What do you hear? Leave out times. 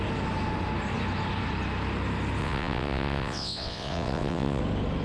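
Onboard go-kart engine running hard, its pitch rising and falling as the kart speeds up and slows through the corners, over steady wind and chassis noise.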